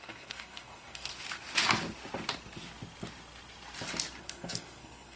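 Pages of a Bible being turned: a few short, soft paper rustles, the loudest about two seconds in and a few more near the end.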